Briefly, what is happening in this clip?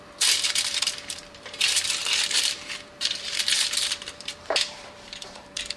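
Aluminium foil crinkling and rustling in irregular bursts, with light clicks and knocks, as raw duck legs are handled on a foil-lined baking tray. A faint steady hum runs underneath.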